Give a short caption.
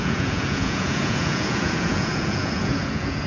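NSW TrainLink Xplorer diesel railcar train running past at close range, its engines droning and wheels rumbling on the rails.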